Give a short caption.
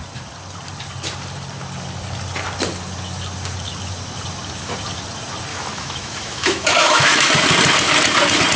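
Small gasoline engine running a homemade impact mill, loud and steady with a harsh noisy hiss over the engine note.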